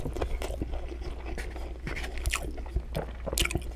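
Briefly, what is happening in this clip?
Close-miked chewing of a mouthful of chicken fried rice, with scattered short clicks and crunches of mouth sounds. A wooden spoon scrapes and scoops rice in a foam takeout container.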